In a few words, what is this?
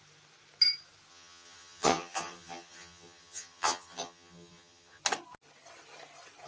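ladle and pan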